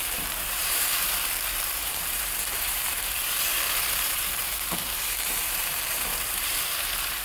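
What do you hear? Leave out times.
Chicken strips, onions and peppers sizzling in sweet and sour sauce in a hot nonstick wok while being stirred with a slotted spatula: a steady sizzle with a couple of faint scrapes.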